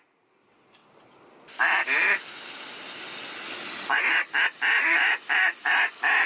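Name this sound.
duck call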